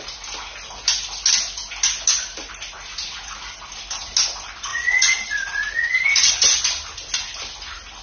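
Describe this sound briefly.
Juvenile spotted white-rumped shama (murai batu trotol) giving its rapid dry ticking 'tretekan' chatter in bunches.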